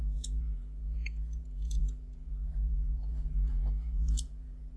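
A handful of scattered clicks from a computer keyboard and mouse in use, the sharpest about four seconds in, over a steady low hum.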